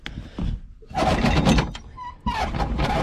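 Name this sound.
anchor chain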